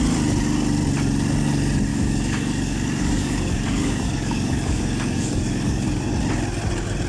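Motorcycle engine running steadily under load while climbing a steep uphill dirt track, the bike straining to pull.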